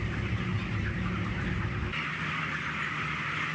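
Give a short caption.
A large flock of broiler chickens peeping and cheeping all at once in a dense, steady chatter, over a low mechanical hum.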